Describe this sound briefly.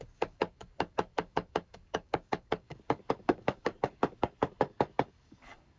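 Heavy cleaver chopping roasted vegetables and herbs on a wooden cutting board.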